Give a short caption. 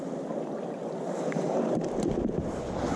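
Steady rush of wind and sea water.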